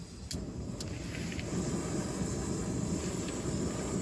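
Piezo igniter of a small canister-top backpacking gas stove clicking twice, about half a second apart, then the burner lighting and running with a steady low rush of flame.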